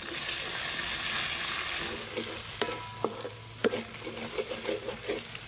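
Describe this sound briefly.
Eggs sizzling as they fry in hot oil and chopped garlic in a steel wok.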